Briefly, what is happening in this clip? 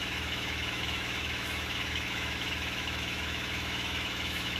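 Diesel engine of an enclosed lifeboat running steadily with an even low pulsing throb, under a function test of the boat's propulsion.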